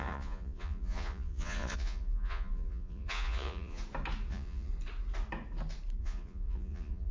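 Close handling noise of a charger cable and a small strip of sheet metal worked in the fingers: irregular rubs, scrapes and light clicks, over a steady low hum.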